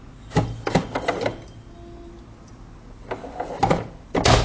Nespresso Machine Brewing a small Expresso Coffee
Joaco CSP